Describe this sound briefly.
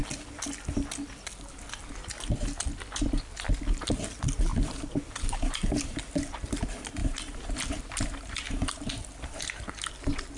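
Two people eating fried rice and chicken manchurian with their hands: a steady patter of wet chewing and mouth noises and fingers working the rice on the plates, picked up close by a table-top microphone.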